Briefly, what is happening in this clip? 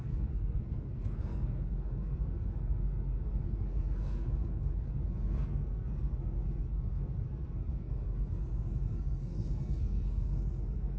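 A car driving at road speed: a steady low rumble of tyres and engine.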